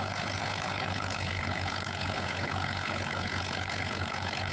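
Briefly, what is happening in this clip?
Belarus 510 tractor's four-cylinder diesel engine running steadily under load as it drives a wheat thresher, with the thresher running alongside as a dense, even machine noise.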